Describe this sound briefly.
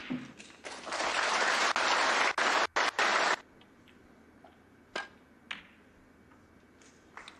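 Snooker balls clicking as shots are played, with two spells of audience applause.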